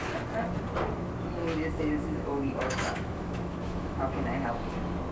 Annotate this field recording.
ekalos also has need of the notary public stamp of approval, so chinqi listens and records as we TCB. "lets do some notarizing..." some loud laughter and conversations from mr. vaughn's coworkers... the trip was a wild success!